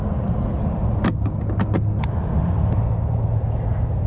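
Clear plastic tackle tray being handled, giving a few sharp plastic clicks and rattles over a steady low hum.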